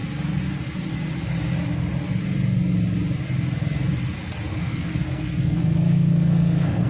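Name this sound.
engine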